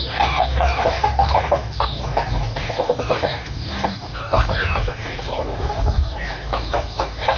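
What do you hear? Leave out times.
Chickens clucking: a young junglefowl-type rooster and a hen calling in short repeated clucks as they peck.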